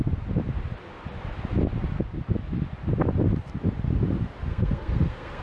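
Wind buffeting the camera microphone in irregular low gusts.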